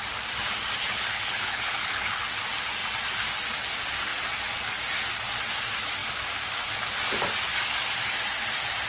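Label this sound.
frying chicken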